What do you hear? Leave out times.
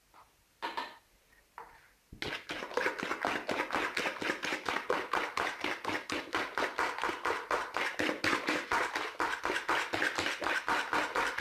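Metal fork beating a liquid egg, sugar and oil mixture in a plastic bowl: a few taps.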